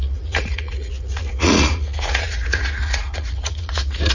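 Paper banknotes rustling and crinkling as they are counted and shuffled by hand, with scattered small clicks, and one brief louder puff of noise a little under two seconds in.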